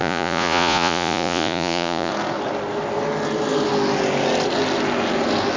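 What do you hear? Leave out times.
Pro Truck race trucks running at speed around an asphalt oval. The engine pitch rises and falls as the pack passes.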